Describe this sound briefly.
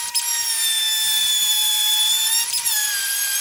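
A steady low hum.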